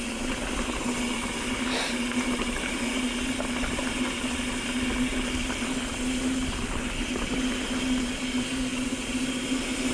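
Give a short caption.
Mountain bike rolling along a dirt fire road: a steady hum from the moving bike over heavy wind rumble on the helmet or handlebar camera's microphone.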